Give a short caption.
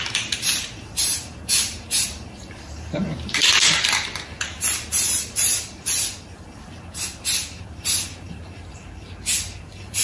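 Rust-Oleum aerosol spray paint cans spraying in many short bursts of hiss with brief gaps, as a camouflage pattern is dabbed on freehand. A few louder knocks and clinks of the metal cans being handled come in between.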